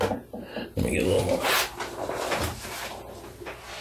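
Fingers pressing and spreading loose, earthy substrate in a plastic tub: faint rustling and scratching, with a few short scrapes in the first seconds that fade away.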